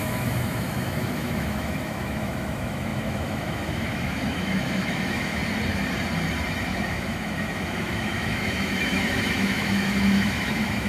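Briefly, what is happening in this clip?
ICE high-speed train pulling away along the platform: steady wheel-on-rail rolling noise with a low hum that slowly rises in pitch as it gathers speed.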